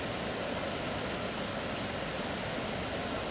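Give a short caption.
Mountain stream flowing over rocks and small cascades: a steady, even rush of water.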